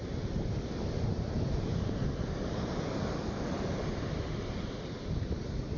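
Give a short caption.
Surf breaking and washing up a sandy beach, a steady rushing noise, with wind buffeting the microphone and rumbling in the low end.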